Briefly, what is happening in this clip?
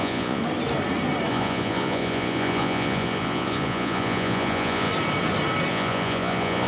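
Vertical pellet mill making rice husk pellets, a loud steady machine noise with a few steady humming tones from its motors.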